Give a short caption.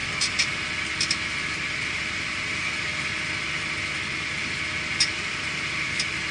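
Claas Arion 640 tractor's six-cylinder diesel engine running at steady revs while spreading fertilizer, heard from inside the cab.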